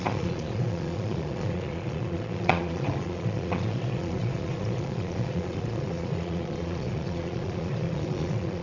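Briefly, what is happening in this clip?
Sweet potato puris deep-frying in a kadhai of hot oil: a steady sizzle and bubbling, with several sharp clicks as a wire mesh skimmer turns the puris against the steel wok, over a steady low hum.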